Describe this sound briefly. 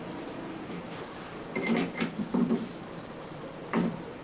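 Metal clicks and clinks of a chuck key working the jaws of a lathe's four-jaw chuck, and a small brass block coming out of the jaws.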